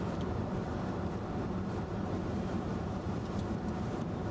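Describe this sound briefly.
Steady tyre and road noise heard inside a 2011 VW Tiguan's cabin at highway speed, an even low rumble.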